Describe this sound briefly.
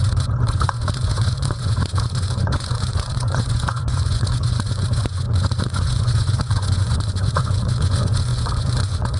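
Mountain bike riding fast over a dirt singletrack, heard through a bike-mounted camera: a steady low rumble of wind and vibration on the microphone, with scattered clicks and rattles from the bike over the trail.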